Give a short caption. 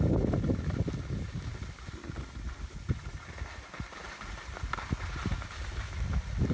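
Skis sliding and scraping over groomed snow, a steady hiss.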